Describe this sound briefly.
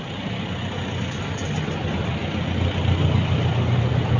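Road traffic passing: steady engine and tyre noise.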